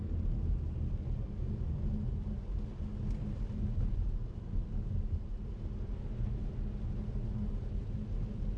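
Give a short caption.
The V6 diesel of an Audi A7 3.0 TDI, heard from inside the cabin while driving on a wet road: a steady low rumble of engine and tyres.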